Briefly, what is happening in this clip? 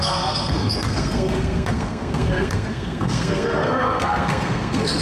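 Basketball bouncing on a hardwood gym floor, many irregularly spaced bounces, with voices talking underneath.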